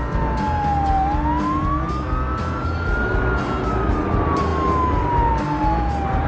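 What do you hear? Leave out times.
Wailing siren slowly rising and falling, a little over two full cycles.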